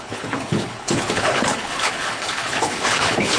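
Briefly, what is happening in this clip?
Irregular scraping and knocking of a caver's boots, harness gear and tackle bag against rock while climbing up a narrow cave passage.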